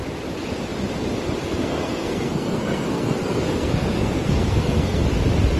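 Ocean surf washing onto the beach, with wind buffeting the microphone; the low rumble grows louder over the last couple of seconds.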